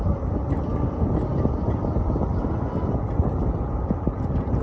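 Wind buffeting the microphone and tyre rumble from a Lectric e-bike rolling along a concrete path, a steady rushing noise with small knocks scattered through it as the tyres cross the pavement joints.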